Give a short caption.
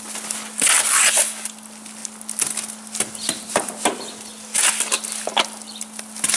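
A steel spade scraping and chopping through wet sand-and-cement mortar in a metal wheelbarrow, mixing it by hand. The strokes come irregularly, as longer gritty scrapes mixed with sharp clinks where the blade strikes the barrow.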